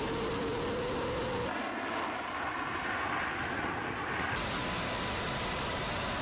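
Fighter jet engines running, a steady rushing noise with a held whine. The sound changes abruptly twice, about one and a half and four and a half seconds in.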